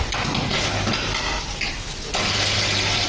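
Rainwater pouring and splashing down in heavy rain, a steady rushing hiss that thins out briefly a little past halfway and then comes back.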